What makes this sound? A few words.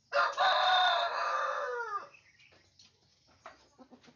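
rooster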